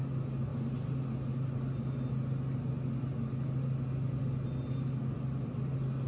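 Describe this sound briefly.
Modernized Dover traction elevator car travelling upward, heard from inside the cab: a steady low hum and rumble of the ride.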